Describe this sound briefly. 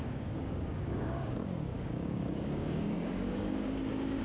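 Dirt bike engine running while riding, its pitch rising and falling over and over as the throttle is opened and closed.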